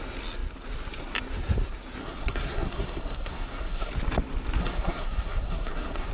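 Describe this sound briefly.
Wind noise on the microphone and mountain bike tyres rolling over a dirt singletrack at speed, with a few sharp knocks and rattles from the bike.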